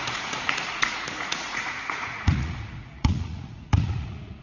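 Volleyball bounced three times on the hall's wooden floor before a serve, each bounce a sharp thud with a brief ring in the hall, the three coming a little under a second apart.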